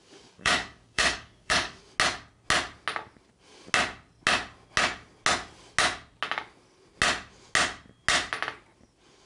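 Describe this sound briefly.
Hand hammer striking a hot bar on a steel anvil, drawing out a taper.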